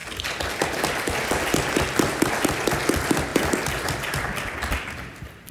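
Audience applauding: the clapping swells right at the start, holds, and dies away near the end.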